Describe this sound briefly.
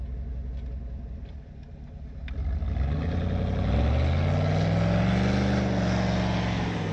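Truck engine idling.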